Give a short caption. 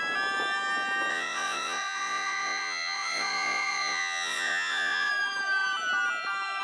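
Several ambulance sirens sounding together in a procession.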